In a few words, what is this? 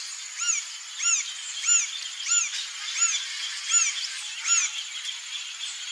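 woodpecker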